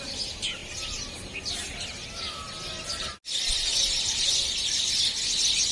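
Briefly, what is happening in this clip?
Small birds chirping in scattered short calls at dawn.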